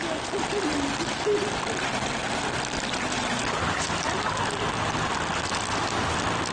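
Water sloshing and light paddle splashes as kayaks come in to a dock, with a single sharp knock about one and a half seconds in. A steady low hum sets in about halfway through.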